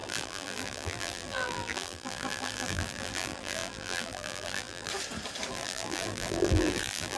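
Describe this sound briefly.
Birds calling, likely domestic fowl.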